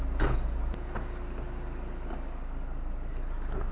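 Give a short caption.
Car engine idling steadily.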